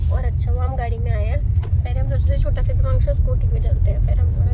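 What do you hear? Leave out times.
Steady low rumble of road and engine noise inside a moving car's cabin, with voices talking over it.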